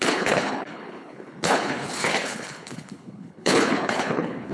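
Bonfireworks "Miracle" 16-shot fireworks cake firing three shots about two seconds apart. Each shot is a sharp bang, then a second pop a fraction of a second later and a fading hiss.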